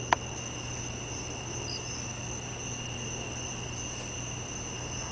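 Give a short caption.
Crickets trilling steadily at two high pitches over a low steady hum.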